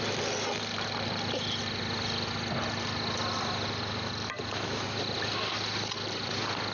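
A steady mechanical hum, like a motor running, with one sharp click about four and a half seconds in; the hum stops shortly before the end.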